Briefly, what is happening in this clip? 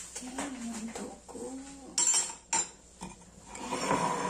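Chopsticks and a ceramic serving bowl clinking against a small cooking pot as food is dished up. Several sharp clinks and clatters.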